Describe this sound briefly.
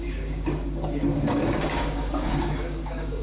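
JCB backhoe loader's diesel engine running, rising in three bursts of fast rattling clatter as its arm works the bucket into a brick wall.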